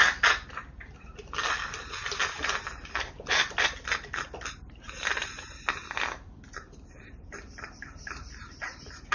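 Sucking and slurping through a thin plastic straw from a small plastic candy-toy container, in several short spells, with clicks and rattles of the plastic toy being handled in between.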